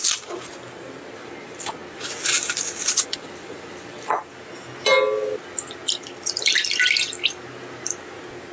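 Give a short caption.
Watermelon being cut on a wooden board: a quick run of sharp chops and knocks.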